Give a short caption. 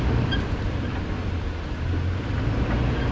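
2018 Toyota Tundra's V8 engine running at slow trail speed on a dirt track, its low drone stepping up and down with the throttle.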